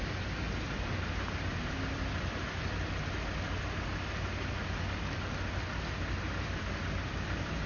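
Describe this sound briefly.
Heavy rain falling on a wet city street and pavement, a steady, even hiss.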